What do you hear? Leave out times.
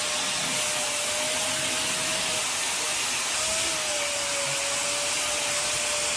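A few faint taps.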